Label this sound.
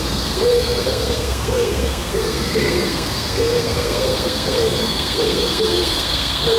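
pigeon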